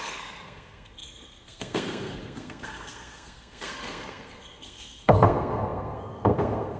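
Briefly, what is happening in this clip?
A real tennis ball being struck by rackets and bouncing off the court's walls and floor.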